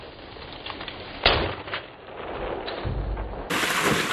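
A single shotgun shot about a second in, the loudest sound here, fired at a blue-winged teal over the decoys. A steady outdoor hiss grows louder near the end.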